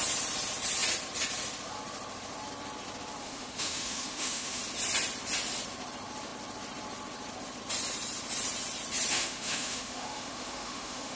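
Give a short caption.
Disposable dog diaper pad making machine running in a steady repeating cycle.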